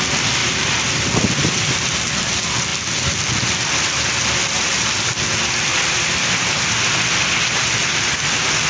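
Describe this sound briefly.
Heavy rain pouring down on a flooded paved street in a steady, loud hiss, with runoff from an overhead awning splashing onto the pavement close by.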